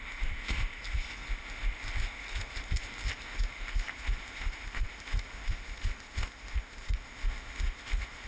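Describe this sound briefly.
A runner's footfalls on a snowy trail, jolting a body-worn GoPro at each stride.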